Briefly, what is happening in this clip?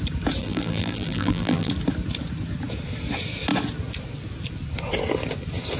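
Eating sounds: a metal spoon scraping and clicking against a large metal wok, with sips from the spoon and chewing.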